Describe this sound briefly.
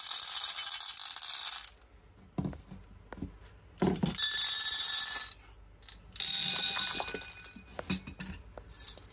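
Small hard objects clinking and rattling in several short bursts.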